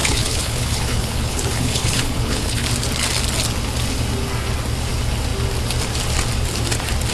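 Buttered toast slices sizzling on a hot flat griddle: a steady crackling hiss over a low hum.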